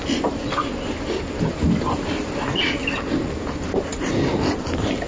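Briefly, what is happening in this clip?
Calves suckling and licking: faint, scattered wet smacking clicks and soft rustles, with a few slightly louder clicks.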